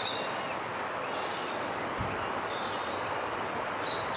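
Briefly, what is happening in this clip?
Steady rush of a river flowing past, with small birds chirping over it.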